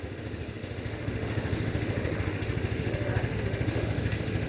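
A small engine running steadily with an even, rapid pulse, growing slightly louder after about a second.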